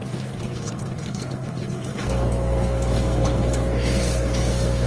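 Aquarium water dripping and trickling from air-stone bubbles and a filter. About two seconds in, a steady low hum with a faint steady tone comes in and the sound gets a little louder.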